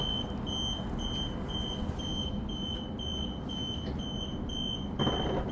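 Door-closing warning beeper on a Transperth Bombardier B-series electric train, beeping about twice half a second in one high tone. It stops near the end with a single sharp knock as the doors shut.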